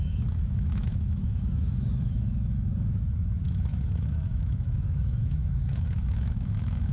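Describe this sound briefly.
Engines of a large group of cruiser motorcycles running together as they roll slowly in a pack, making a steady low rumble.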